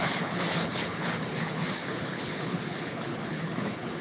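Automatic car wash spraying water over a van's windshield, heard from inside the vehicle: a steady rush of water on the glass and body, pulsing quickly, about three or four times a second, for the first second and a half.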